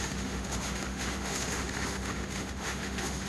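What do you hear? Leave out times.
Disposable plastic gloves crinkling as hands press and roll kimbap of rice and seaweed on a plastic cutting board, with dense fine crackling throughout over a steady low hum.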